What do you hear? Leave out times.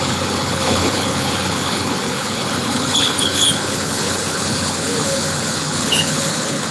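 Pindad Excava 200 hydraulic excavator's diesel engine running steadily under load as the machine digs and piles wet mud with its bucket, with a few brief clicks from the working arm.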